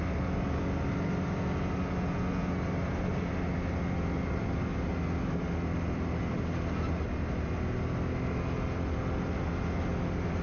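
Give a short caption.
Can-Am Maverick X3 side-by-side's turbocharged three-cylinder engine droning steadily while under way on the trail.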